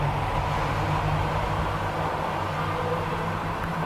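Subway station escalator running: a steady low mechanical hum and drone while it is ridden down to the platform.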